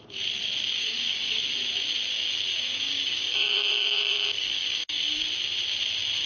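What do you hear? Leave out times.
Hiss from a superregenerative 433 MHz receiver module through a small speaker, cut into silence again and again by short presses of a 1-watt handheld transmitter's push-to-talk: each carrier quiets the receiver.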